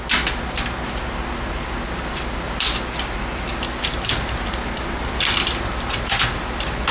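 Hard plastic toy parts clicking and tapping as a large Transformers Optimus Prime figure's arm and gun are moved and repositioned by hand: about eight short, scattered clicks over a steady low hum.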